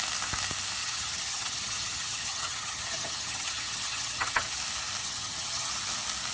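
Minced garlic and thinly sliced pork belly frying in hot oil in a nonstick pan, a steady sizzling hiss, stirred with a wooden spatula. A few short taps come in the second half.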